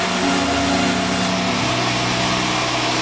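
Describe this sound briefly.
Sawmill saw running steadily with a whine and a hiss while a wooden plank is worked on its bench.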